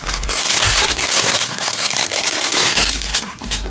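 Clear plastic packaging bag crinkling and rustling in rapid, continuous crackles as gloved hands open it and pull out a cotton towel.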